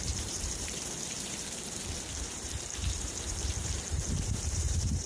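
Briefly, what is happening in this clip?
Water spraying onto a garden bed and soil, a steady hiss with low rumbles on the microphone.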